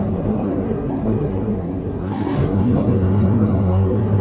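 Steady low rumble of an outdoor field recording, with a faint steady hum that grows a little stronger halfway through and a brief hiss a little past two seconds in.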